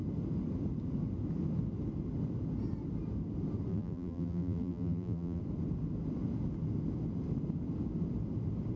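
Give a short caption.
Steady low rumble of engine and airflow noise inside the cabin of a Southwest Airlines Boeing 737 on descent, heard from a window seat over the wing.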